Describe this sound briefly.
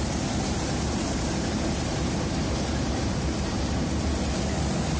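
Grain thresher running steadily while threshing.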